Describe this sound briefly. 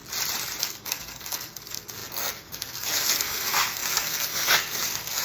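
A clear PVC shrink bag crinkling and rustling in bursts as its top is gathered and cinched with a zip tie.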